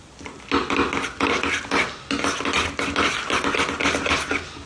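Metal spoon stirring cream-and-ricotta cannoli filling in a small glass bowl, clinking and scraping against the glass in quick, uneven strokes, about two or three a second, starting under a second in.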